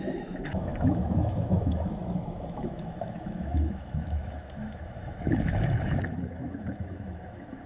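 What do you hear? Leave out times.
Scuba regulator breathing recorded underwater.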